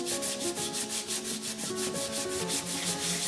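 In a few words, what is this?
sandpaper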